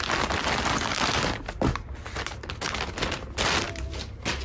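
Plastic poly mailer bag crinkling and rustling as it is handled and opened by hand, with a sharp snap about two seconds in and another burst of crinkling later on.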